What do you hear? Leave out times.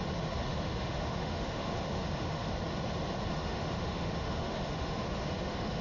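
Steady flight-deck noise of a Boeing 737-800 descending on approach.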